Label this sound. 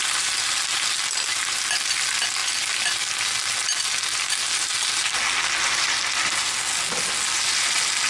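frying pan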